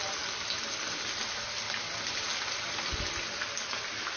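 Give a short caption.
Batter-coated chicken pakoda pieces deep-frying in hot oil in a kadai.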